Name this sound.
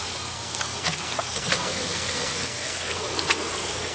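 tap water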